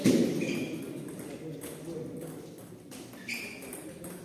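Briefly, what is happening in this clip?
Table tennis balls striking paddles and bouncing on the tables in short rallies, each hit a sharp click with a brief high ping, over a murmur of voices in a hall.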